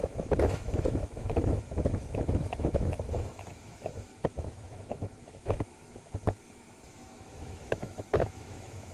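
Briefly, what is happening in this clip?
Vacuum cleaner running steadily.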